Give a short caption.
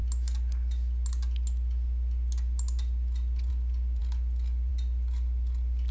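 Irregular clicks of a computer mouse and keyboard, often two close together, over a steady low hum.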